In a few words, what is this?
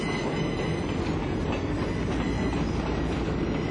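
train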